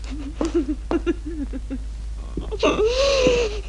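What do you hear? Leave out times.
A woman's wordless voice: short, breathy whimpering sounds.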